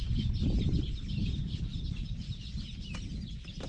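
Wind rumbling on the microphone, with many birds chirping in the background and a few sharp clicks near the end.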